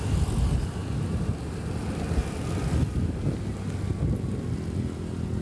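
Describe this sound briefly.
Motorcycle engine running while riding, with heavy wind buffeting the microphone.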